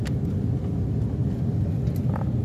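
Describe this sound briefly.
Steady low rumble of jet airliner cabin noise, engines and rushing air, heard inside the cabin during the descent, with a few faint clicks.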